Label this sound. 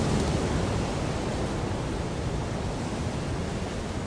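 wind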